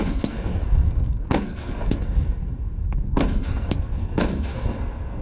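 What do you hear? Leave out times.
Royal Fireworks 'Wonderful World' fireworks cake firing a steady barrage of shots.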